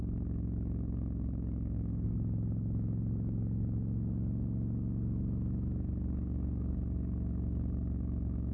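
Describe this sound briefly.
Triumph Scrambler 1200 XC's 1200 cc parallel-twin engine accelerating.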